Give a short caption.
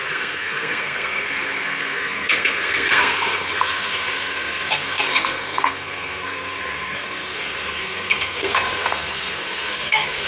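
Raw mutton pieces sizzling in hot ghee in a metal pot as they are first browned.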